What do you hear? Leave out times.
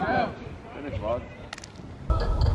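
Players' shouts and calls on an outdoor five-a-side pitch, with short sharp knocks of the football being kicked.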